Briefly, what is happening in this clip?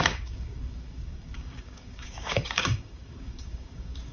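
Tarot cards drawn from the deck and laid down on a tabletop.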